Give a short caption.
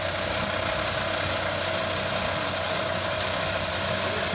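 SsangYong Rexton SUV's engine running steadily at low revs as it crawls over loose rocks, with one short sharp knock late on.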